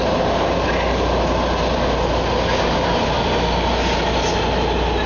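Washington Metro railcar running along the rails, heard from inside the car: a steady, loud rumble of wheels and running gear, with some rail clatter.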